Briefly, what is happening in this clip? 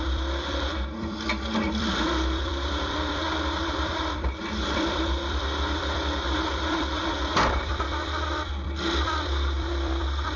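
Demolition derby truck's engine running loudly through open upright exhaust stacks, its pitch shifting up and down as it is driven, with a few sharp knocks heard from inside the cab.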